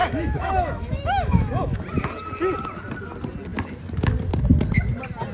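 Outdoor basketball game in play: players shouting short calls to each other over running footsteps and thuds of the ball on the hard court.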